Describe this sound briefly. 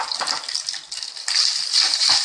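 Hot oil with cumin seeds, green chillies and curry leaves sizzling and crackling as cooked rice is added and turned with a spatula.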